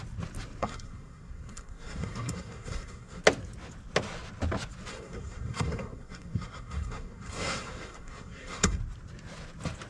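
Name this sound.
headlight clips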